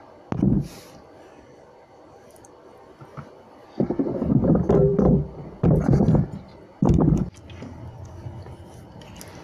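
Parts and tools being handled on a workbench: a sharp knock about half a second in, then a run of knocks and clattering with a brief metallic ring between about four and seven and a half seconds in, over quiet room tone.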